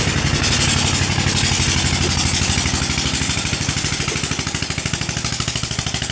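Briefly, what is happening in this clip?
Long-tail engine on a small wooden canal boat running with a rapid, even putter.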